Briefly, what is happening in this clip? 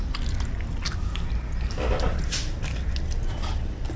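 Soft handling sounds of plastic-covered hands stuffing squid tubes with a salt and chilli paste: small rustles and squishy clicks over a low steady hum.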